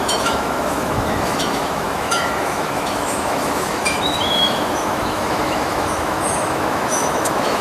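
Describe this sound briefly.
Scattered short, high chiming notes and bird chirps, including a few quick trills, over a steady background hiss.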